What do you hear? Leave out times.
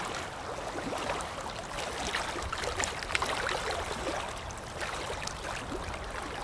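Lake water lapping gently on a gravel shore.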